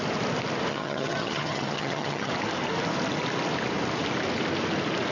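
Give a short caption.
Batter-coated green chillies (mirchi bajji) deep-frying in a wide wok of hot oil: a steady sizzle with small scattered pops.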